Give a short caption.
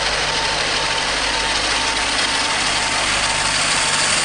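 British Rail Class 47 diesel-electric locomotive with its Sulzer twin-bank twelve-cylinder engine, running steadily under power as it pulls its train away.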